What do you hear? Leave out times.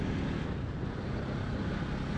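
Motorcycle riding in road traffic: a steady engine hum and road noise.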